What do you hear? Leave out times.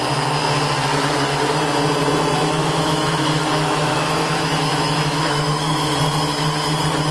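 HexaKopter multirotor drone's six electric motors and propellers running steadily in a hover, heard from on board the craft: a low hum under a high whine that wavers slightly as the motor speeds adjust.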